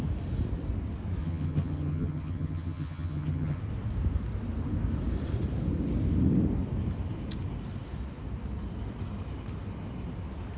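Low outdoor city rumble, swelling noticeably about four and a half to six and a half seconds in and easing off afterwards, with a few faint ticks.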